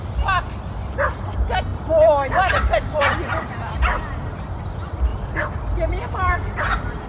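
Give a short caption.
A dog barking and yipping in quick, repeated short calls, with a steady low rumble underneath.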